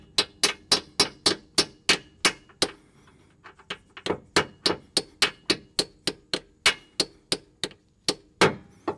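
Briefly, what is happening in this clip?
Repeated hammer blows on a tool set under the old right-hand axle seal of the GM automatic transaxle, deforming and collapsing the seal so it can be extracted.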